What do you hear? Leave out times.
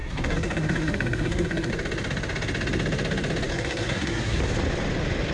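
Kart engine heard from the driver's helmet, running at racing speed with its pitch rising and falling through the corners.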